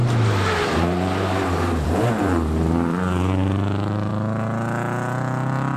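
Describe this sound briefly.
Hyundai Excel rally car engine at full throttle.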